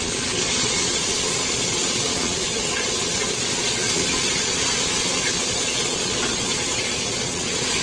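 Chicken deep-frying in a tall stockpot of hot peanut oil, the oil sizzling with a steady, even hiss as the pieces cook.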